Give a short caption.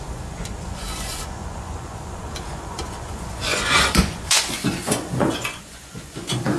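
Hands handling a sandblasted motorcycle seat pan.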